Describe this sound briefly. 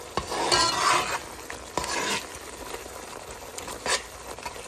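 A metal spoon stirs and scrapes through tomato paste, pepper and onion frying in a metal pot, over a steady sizzle. The spoon knocks against the pot from time to time, a few knocks leaving a short ring.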